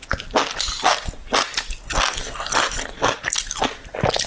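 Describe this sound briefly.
Close-miked biting and chewing of skewered enoki mushrooms coated in chili flakes: a quick, irregular run of wet crunching clicks.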